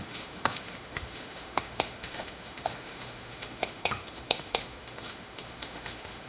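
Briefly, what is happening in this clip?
A utensil stirring a thick ricotta, cheese and egg mixture in a stainless steel mixing bowl, clinking and scraping against the metal in an irregular run of sharp knocks.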